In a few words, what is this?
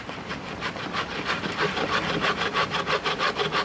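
hand saw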